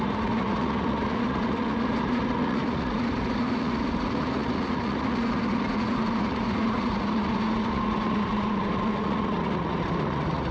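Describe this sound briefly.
A Mini ROK racing kart's 60 cc two-stroke engine heard onboard at race speed.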